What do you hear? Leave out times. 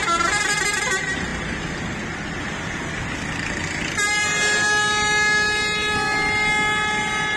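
Pakistani bus pressure horns (air horns) sounding over street traffic.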